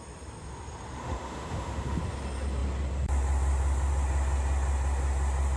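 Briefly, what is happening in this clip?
Diesel railcar engine (red JR West KiHa 40-series) running with a loud, deep drone and a faint whine that rises and falls.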